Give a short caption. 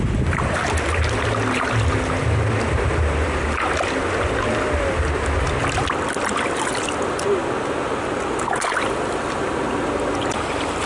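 Wind buffeting the microphone over a campfire's embers.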